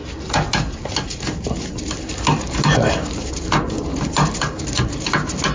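Screwdriver tightening a screw that fastens a new zone valve head to its valve body: scattered light clicks and taps of the tool on the screw and metal bracket.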